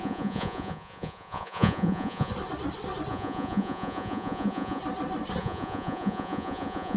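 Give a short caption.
NASCAR stock car V8 engine running.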